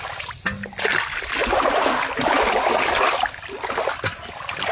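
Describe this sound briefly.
Shallow paddy-field water sloshing and splashing as hands grope through the mud and rice seedlings, in irregular surges that rise and fall.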